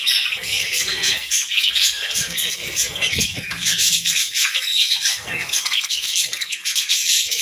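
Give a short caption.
A flock of budgerigars chattering non-stop while feeding, many overlapping chirps and warbles, with wing flutters and short clicks mixed in.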